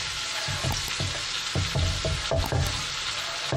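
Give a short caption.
Chopped red onions sizzling in hot butter and oil in an enameled cast-iron Dutch oven, with repeated knocks and scrapes as they are pushed off a wooden cutting board and stirred with a wooden spoon.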